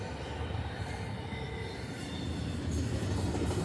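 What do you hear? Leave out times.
Double-stack intermodal freight train passing close by.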